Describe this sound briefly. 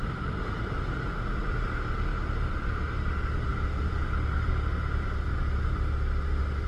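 Cockpit noise of a light single-engine propeller plane: the engine at low idle power with airflow noise through landing and rollout.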